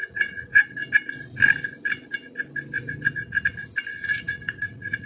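Flat screwdriver scraping rust and dirt out of the metal seal seat in a monoblock water pump's housing, metal on metal, in quick irregular strokes.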